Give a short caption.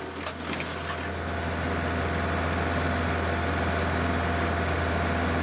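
John Deere 2038R compact tractor's diesel engine running steadily under PTO load, driving a Frontier WC1105 three-point wood chipper.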